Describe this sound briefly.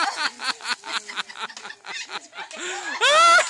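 A woman laughing and shrieking in quick, breathless bursts from the shock of ice water just dumped over her.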